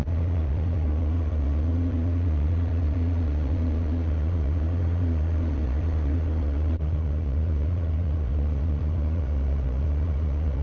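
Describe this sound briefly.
Peterbilt 389's Cat C15 inline-six diesel running on the road under a deep, steady rumble.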